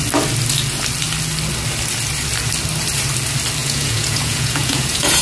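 Onions and ginger sizzling in hot oil in a wok while a spatula stirs them, with a sharp knock about half a second in. Near the end, halved tomatoes drop into the oil with a short crash. A steady low hum runs underneath.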